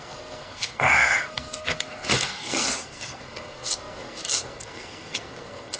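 Noodles being slurped with chopsticks: two longer sucking slurps, one about half a second in and one about two and a half seconds in, with sharp short clicks scattered between them.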